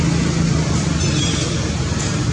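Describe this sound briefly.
A steady low rumble of background noise.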